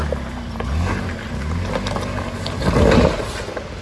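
Jeep Wrangler's V6 engine working at low revs as it crawls up a rocky slope, its pitch rising and falling with the throttle. A short, loud burst of noise about three seconds in.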